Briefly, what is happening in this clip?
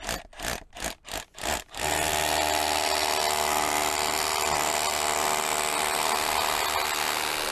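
DeWalt SDS hammer drill with a 6mm bit drilling a hole in a masonry gate pillar: several short bursts as the hole is started.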